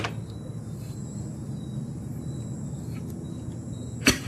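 Copper head gasket being handled and fitted over the cylinder studs of a Yamaha RX two-stroke, with a faint click just after the start and a sharp metallic clink near the end.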